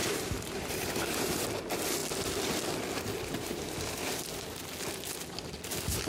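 Tarpaulin rustling and crinkling as it is spread out over a floor, with a soft thump about six seconds in.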